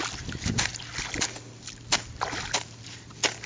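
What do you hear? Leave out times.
A hoe chopping and scraping through loose earth.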